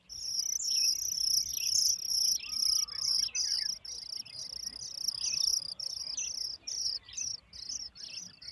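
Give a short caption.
Oriental magpie-robin nestlings begging at the nest: a rapid, high-pitched series of thin chirps.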